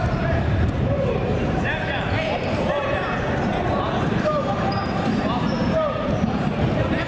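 Echoing noise of a large gym hall: indistinct voices, short squeaks and repeated low thuds.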